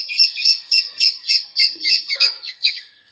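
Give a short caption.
Grey francolin chicks peeping.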